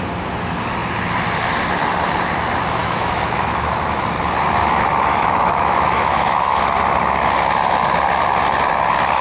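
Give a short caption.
Cessna 208B Caravan's single Pratt & Whitney PT6A turboprop and propeller running as the plane rolls out after landing. The sound swells as the plane passes.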